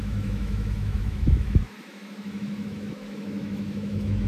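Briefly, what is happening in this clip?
Low, steady rumble of a motor vehicle engine running nearby, its pitch shifting a little now and then, with a few short high chirps over it.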